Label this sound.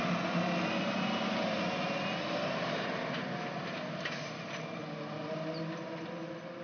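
sprayer engine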